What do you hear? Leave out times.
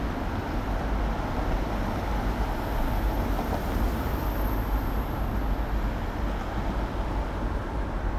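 Steady background road-traffic noise: a continuous low rumble and hiss with no single vehicle standing out.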